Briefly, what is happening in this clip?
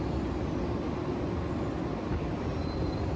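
Ryko R7B car wash machine running.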